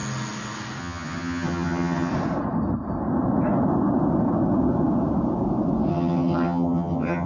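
A dense, steady low rumble on amateur phone footage of a night drone strike, starting suddenly about two seconds in. Faint voices come through near the end.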